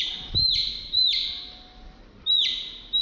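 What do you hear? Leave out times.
A baby chick peeping loudly and repeatedly, each peep a sharp falling note, in bunches of two to four separated by short pauses: the chick's distress call.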